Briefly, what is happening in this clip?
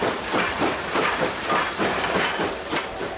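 Narrow-gauge steam locomotive working past.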